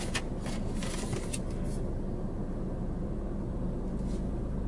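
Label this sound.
paper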